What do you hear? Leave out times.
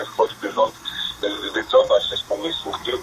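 Continuous speech from a broadcast played in the room, with a steady high-pitched whine behind it.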